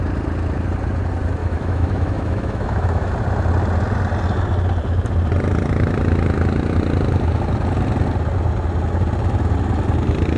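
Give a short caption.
ATV engines idling.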